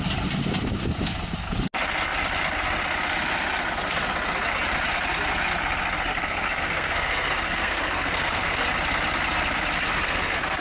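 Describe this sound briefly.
Swaraj 855 FE tractor's diesel engine running steadily under load as it pulls a seed drill through soil.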